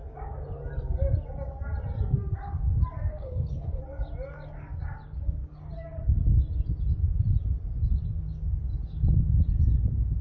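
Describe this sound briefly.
Several dogs howling together.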